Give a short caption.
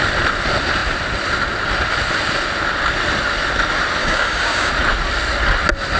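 Open motor boat running at speed over choppy sea: a steady rush of engine and water noise.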